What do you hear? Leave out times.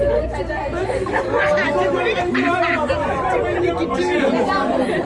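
Several people talking over one another at once: lively overlapping chatter from a group.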